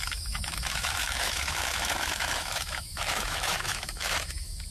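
Crinkling and rustling of a disposable urinal bag being unrolled and opened by hand, dense for the first few seconds and then thinning to a few scattered crackles.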